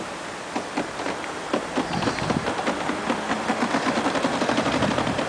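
Wheels of a train of SBB passenger coaches rolling through the station, clacking rhythmically over rail joints and points. The clacks come about three a second at first, then quicker and louder from about one and a half seconds in, over a growing rumble.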